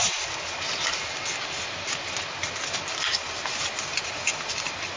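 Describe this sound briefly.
A sheet of origami paper rustling and crackling as it is folded and creased by hand: faint, with short sharp crackles at irregular moments.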